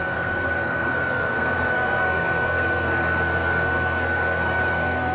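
Truck-mounted concrete boom pump running steadily as its hydraulic boom folds up: a low engine and hydraulic drone with a thin, steady high whine over it.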